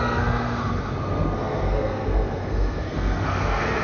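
Low, uneven rumbling and thudding from handling noise on a handheld camera's microphones as it is carried along.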